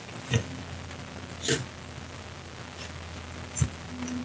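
Oracle cards being drawn from the deck and laid on a tabletop: three short card clicks and taps, the sharpest about one and a half seconds in.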